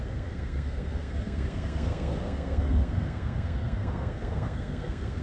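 Small sea waves washing against the shore, with wind rumbling on the microphone, strongest about two and a half seconds in.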